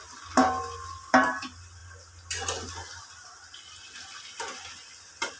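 Marinated chicken pieces tipped into a hot frying pan and sizzling, with a metal plate and spatula knocking and scraping against the pan. Two sharp clanks about a second and a second in, the second one ringing, then lighter knocks as the pieces are stirred.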